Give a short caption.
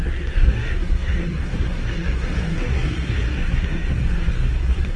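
Wind buffeting a bicycle-mounted GoPro's microphone while riding, a steady low rumble with the hiss of the bike rolling over pavement.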